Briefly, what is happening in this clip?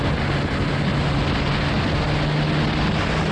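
Single-cylinder 250 cc four-stroke, 20 hp rental kart engine running hard under load, heard close from the kart. Its pitch falls and rises several times as the throttle comes off and back on through the corners, over a steady rush of wind and road noise.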